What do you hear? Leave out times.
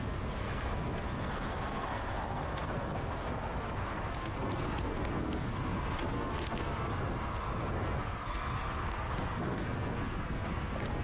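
Wind buffeting the microphone of a camera on a moving bicycle: a loud, steady rushing rumble, with scattered small clicks and knocks.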